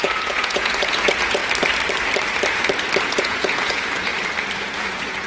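Theatre audience applauding, a dense clapping that slowly thins and fades.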